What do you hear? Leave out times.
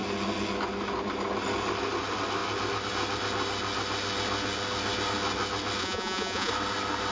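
A few sharp clicks and knocks of metal parts being handled.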